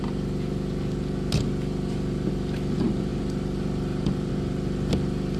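A steady mechanical hum made of several low tones, with three light clicks as small flathead screwdrivers work against a seat belt buckle's plastic housing.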